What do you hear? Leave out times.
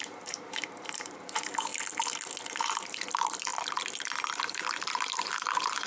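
Coffee being poured into a mug holding a sugar cube and a spoon.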